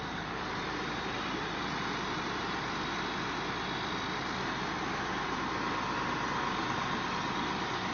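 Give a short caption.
Rescue truck's engine running steadily, growing gradually louder.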